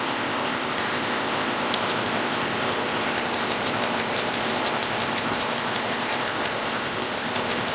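Steady fan noise, with quick light clicks about three a second from the middle on as paint is mixed in a small metal cup.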